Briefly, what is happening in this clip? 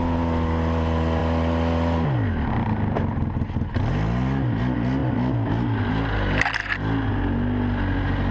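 Four-wheeler (ATV) engine running while riding a snow trail.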